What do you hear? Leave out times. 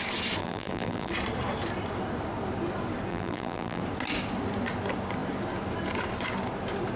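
Clear plastic blister packaging being handled as a pair of pliers is pulled out of it: crinkling and rustling of the stiff plastic shell and card, with a few sharp clicks.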